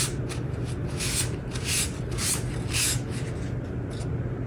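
A wad of paper towel rubbing over a balsa sheet to wipe off sprayed CA glue accelerator, a soft swish with each stroke, about two a second. A sharp tap near the end.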